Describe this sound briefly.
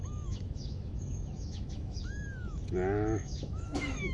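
Newborn kitten mewing.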